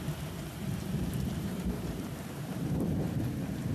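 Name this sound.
thunderstorm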